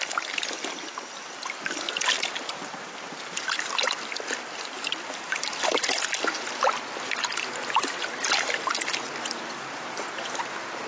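A hosta's root clump being swished and rinsed in a bucket of water to wash the soil off: faint, irregular splashing and trickling.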